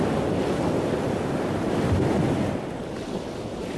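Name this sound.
bird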